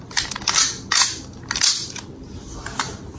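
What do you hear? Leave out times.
Sharp metal clicks and clacks of an IWI Uzi pistol being handled during reassembly.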